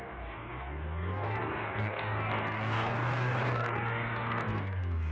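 Mitsubishi L200 pickup's engine revving hard under load as it pulls through deep mud ruts: the pitch rises about a second in, holds high, and drops away near the end.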